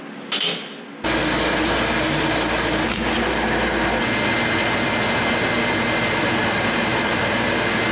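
A sharp click about half a second in, then from about a second and a half in a buckle-plate paper folding machine running steadily as it folds sheets out onto its delivery belt, with a faint steady whine.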